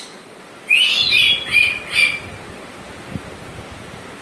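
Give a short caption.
African grey parrot squawking and whistling: loud, high-pitched calls in short clusters, some sliding in pitch, with brief pauses between them.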